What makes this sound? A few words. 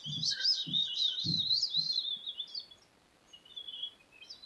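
whistling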